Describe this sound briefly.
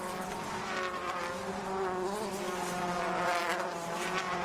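Racing touring-car engines running hard, their pitch rising and falling again and again.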